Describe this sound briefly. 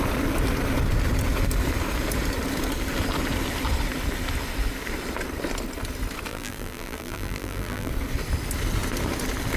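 Orbea Alma hardtail mountain bike riding over gravel and dirt trail: a steady low rumble of tyres on the ground with frequent small clicks and rattles from stones and the bike.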